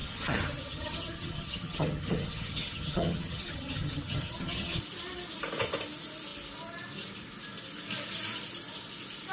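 Kitchen tap running steadily into the sink while dishes are scrubbed and rinsed, with a few sharp knocks and clatters of dishware being handled, the loudest about half a second in and between one and a half and three seconds in.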